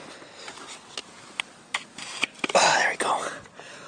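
A few sharp clicks from a manual locking hub's dial being turned by hand on a pickup's front wheel, then a breathy, whisper-like sound about three seconds in. The hub is damaged, with its internal tangs broken.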